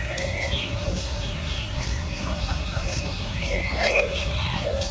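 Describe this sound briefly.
Outdoor birds chirping and calling.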